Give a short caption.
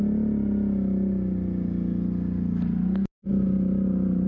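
ATV (quad bike) engine running under way on a rough dirt trail, its revs rising and falling with the throttle.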